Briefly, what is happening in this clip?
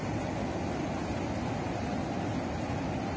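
Steady rushing of water pouring over a dam's spillway, loud and unbroken throughout.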